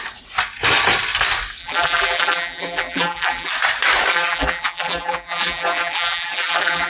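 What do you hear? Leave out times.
Plastic wire harness clips and connectors being pried and pulled off a plastic headlight mounting frame: a continuing run of clicks, snaps and rattling of plastic parts and loose wires.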